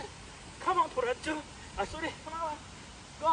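A person's high, excited calls in several short bursts, cheering a running dog on.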